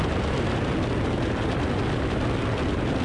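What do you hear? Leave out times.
Aeroprakt A22 light aircraft in cruise flight, heard from a camera mounted outside the airframe: a loud, steady rush of airflow on the microphone mixed with engine and propeller noise.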